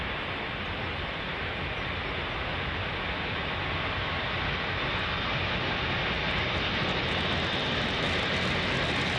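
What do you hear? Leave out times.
Boeing B-52H Stratofortress's eight Pratt & Whitney TF33 turbofan engines at takeoff thrust, a continuous jet roar with deep rumble. It grows steadily louder as the bomber comes down the runway on its takeoff roll.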